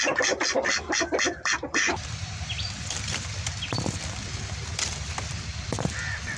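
Domestic ducks quacking rapidly, about five quacks a second, which stop about two seconds in. A few faint sharp clicks follow.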